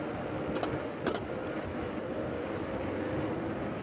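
Steady rush of wind and road noise from riding an e-bike, with a steady hum underneath and two short clicks about a second in.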